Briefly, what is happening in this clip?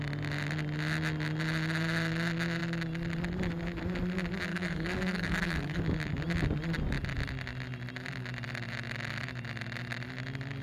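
Electric motors and propellers of an F450 quadcopter buzzing, heard from its own onboard camera.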